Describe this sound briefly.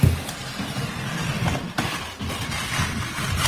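Sheet vinyl flooring rustling and scraping as it is cut with a utility knife along the wall edge and pressed down by hand.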